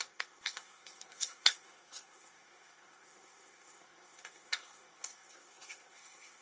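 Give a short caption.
Batteries being pushed into the plastic battery compartment of a small battery-powered LED light, with the case handled.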